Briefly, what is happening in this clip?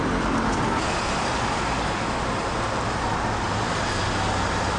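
Steady street traffic noise with a low rumble of vehicles.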